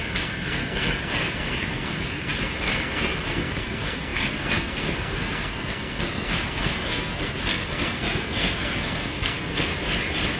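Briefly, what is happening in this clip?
A long train of empty BCNHL covered freight wagons rolling past at speed. Steady loud running noise with a rapid, continuous clickety-clack of wheels over rail joints.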